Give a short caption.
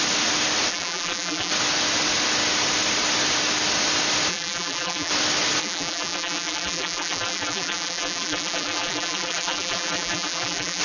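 Steady, even hiss like static, unchanging throughout, with a faint steady hum beneath it.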